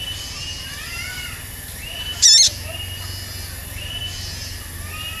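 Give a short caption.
Male olive-backed sunbird calling: rapid, very high, sharp "cuit cuit" chips.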